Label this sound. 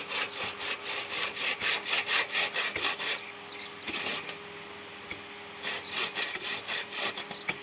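hand saw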